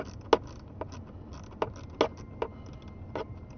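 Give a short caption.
Irregular sharp metallic clicks and clinks of a hand tool working a speaker's mounting screw, about ten in all.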